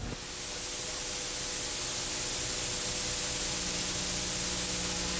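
Pure high-pitched test tone from a frequency generator, fading in and then sliding slowly and steadily upward in pitch before stopping about four and a half seconds in. It is a hearing-limit sweep, climbing into frequencies that listeners stop hearing one by one.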